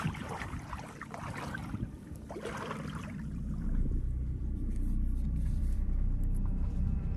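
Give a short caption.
Small waves lapping and splashing against mangrove roots at the shoreline.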